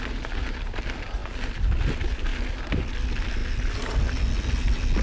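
Mountain bike rolling along a dirt trail: tyres crackling over gravel with scattered small ticks and rattles, and a steady low wind rumble on the microphone.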